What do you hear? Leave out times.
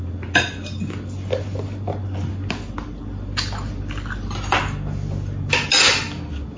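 Knife and fork clinking and scraping against a plate during a meal, with chewing between.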